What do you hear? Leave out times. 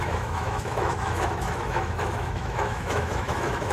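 Russell steam traction engine running as it drives by, a dense mechanical clatter over a steady low hum.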